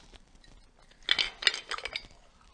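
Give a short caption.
Small clinks and knocks of a glass water bottle and tableware being handled.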